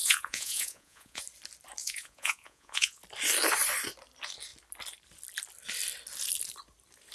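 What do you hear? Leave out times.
A person eating rice with mutton and egg curry by hand, close to the microphone: wet chewing and mouth clicks throughout.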